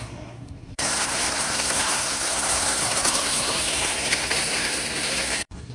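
Running water: a steady, even rushing sound, as from a small stream or cascade. It starts abruptly about a second in and cuts off sharply near the end.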